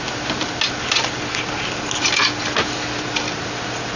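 Cat playing with a pink silver vine toy: scattered sharp clicks and light jingling rattles of the toy and paws, in small clusters, the loudest a little before three seconds in.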